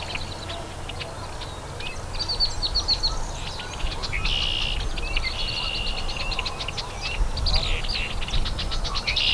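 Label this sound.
songbird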